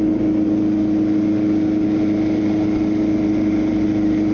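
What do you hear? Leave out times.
Corn grinding mill running steadily while cracking dried corn kernels, a loud mechanical grinding over a steady motor hum.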